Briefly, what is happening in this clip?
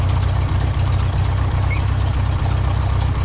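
Single-engine light aircraft's piston engine idling on the ground with its propeller turning slowly, a steady low rumble heard from inside the cockpit.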